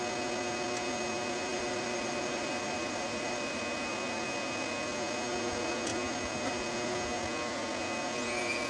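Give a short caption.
Electric power tool sanding plaster, a steady vacuum-like whine.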